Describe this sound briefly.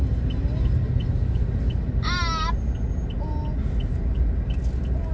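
Inside a car idling in stopped traffic: a steady low engine and road rumble.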